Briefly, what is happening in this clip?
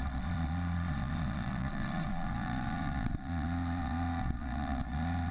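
BMW K75's three-cylinder engine running under way, its note rising and falling as the throttle is worked, with a few brief dips in level.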